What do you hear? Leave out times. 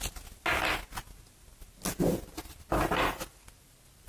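Tarot cards being picked up off a table and tapped together into a stack.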